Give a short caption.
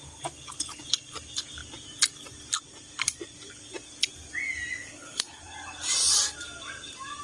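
Chickens clucking now and then in the background, over close-up eating sounds.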